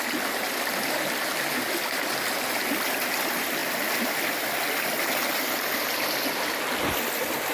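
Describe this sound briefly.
Shallow mountain stream rushing and gurgling over stones, a steady, even rush of water.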